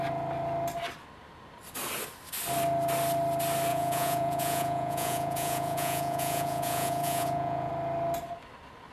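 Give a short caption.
Badger 150 airbrush spraying light coats of white paint in a hiss that comes and goes.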